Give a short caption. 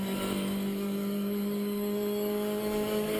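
Renault Clio Cup race car's four-cylinder engine at high revs, heard from inside the cockpit, with small steps in pitch at the gear changes.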